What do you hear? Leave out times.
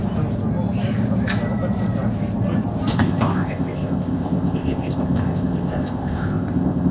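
Steady electric hum and running noise inside an ER9-series AC electric multiple unit rolling slowly.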